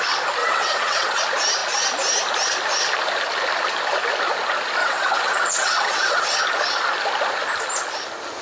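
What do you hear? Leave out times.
Birds calling over a steady outdoor hiss.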